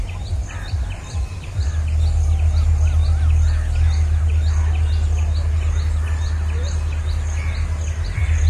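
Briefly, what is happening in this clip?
Birds chirping and calling repeatedly over a steady low rumble.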